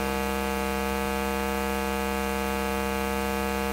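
Steady electrical mains hum from the microphone and sound system: an unchanging low drone with a buzzy edge.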